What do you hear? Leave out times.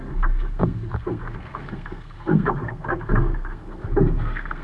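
Sea water splashing and rushing along the hull of a Fenn Bluefin S surfski as it is paddled through choppy waves, with irregular splashes from the paddle blades striking the water.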